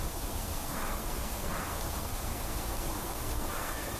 Dorridge, West Midlands, UK - Garden 9
3 minute recording of my back garden recorded on a Yamaha Pocketrak
Solihull, UK, 13 August